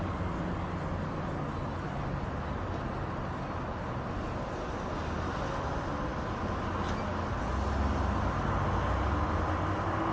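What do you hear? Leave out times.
Continuous distant motorway traffic.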